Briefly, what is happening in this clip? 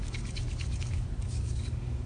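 Wooden craft stick stirring epoxy resin tinted with white pigment in a small plastic cup: a continual run of light scraping ticks against the cup's sides, over a steady low hum.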